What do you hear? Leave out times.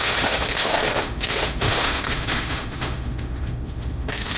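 Cellophane wrappers of Panini Prizm cello packs crinkling as the packs are torn open and the cards handled, in irregular bursts.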